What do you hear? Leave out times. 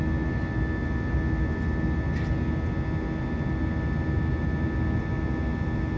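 Steady in-flight cabin noise of an Airbus A320: a loud, even drone of the engines and airflow, with a faint steady whine on top.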